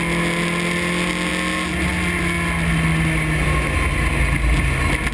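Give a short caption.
Vintage race car's engine heard from the open cockpit at racing speed, its pitch rising and falling with the throttle.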